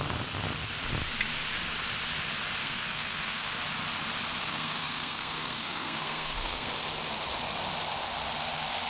Opening soda can and pouring soda
carbonated, drink, pouring, soda